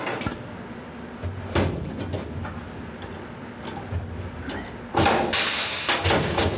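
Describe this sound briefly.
Workshop handling noise: scattered clicks, knocks and clatter of hand tools and metal parts being picked up and set down, over a faint steady hum.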